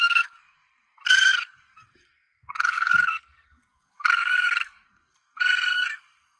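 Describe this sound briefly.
Asian palm civet kitten (musang pandan) calling.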